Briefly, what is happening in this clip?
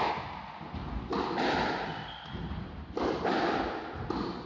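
A squash rally.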